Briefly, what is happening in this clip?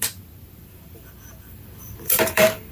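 Light metallic clicks and clinks from hands handling the needle area and buttonhole attachment of a Kenmore sewing machine, with the machine not running. A few separate clicks.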